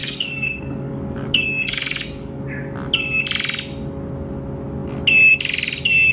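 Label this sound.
songbird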